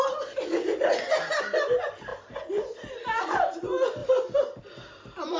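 Several women laughing and exclaiming over one another, with a long rhythmic laugh of about four pulses a second through the middle.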